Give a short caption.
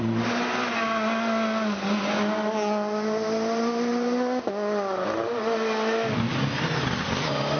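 Rally car engines revving hard at full throttle as the cars pass, their pitch climbing and dropping again and again through the gear changes.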